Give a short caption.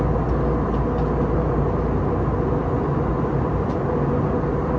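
Airbus A321neo cabin during the climb: a steady drone of its CFM LEAP-1A turbofans and airflow past the fuselage, with a low rumble and a steady whine from the engines.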